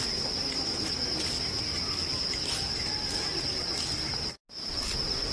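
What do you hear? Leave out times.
Insects trilling steadily in one unbroken high tone.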